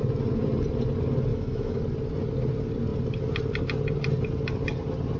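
Motorboat engine running steadily, a constant low drone. A quick run of short, high-pitched ticks about three seconds in.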